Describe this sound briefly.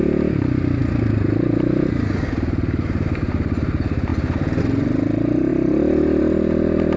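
Asian Beast 250 dirt bike's engine and exhaust, loud, under way. The pitch rises as it speeds up and drops back several times.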